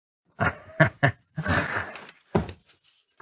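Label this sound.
laughter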